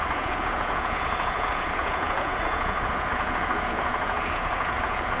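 Steady running noise of a model train's motor and wheels on the rails, heard close up from the train itself.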